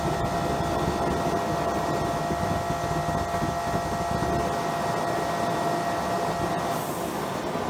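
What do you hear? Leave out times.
High-velocity compressed-air jet rushing through a homemade propane swirl burner, a turbocharged blow-torch type micro jet, lit by a handheld propane torch. The rush is loud and steady.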